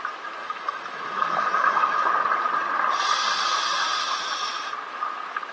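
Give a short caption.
Scuba diver breathing through a regulator underwater.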